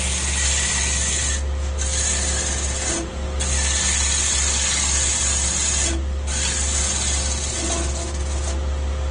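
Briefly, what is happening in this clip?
Wood lathe running with a steady hum while a hand-held turning tool cuts the spinning wood, a scraping rush of shavings coming off in long passes.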